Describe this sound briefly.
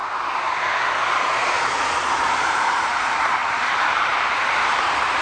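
Boeing 767-300ER's twin turbofan engines spooling up to takeoff power.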